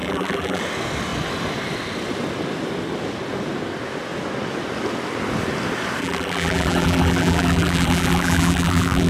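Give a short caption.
Airbus A330 airliner's jet engines running at taxi power.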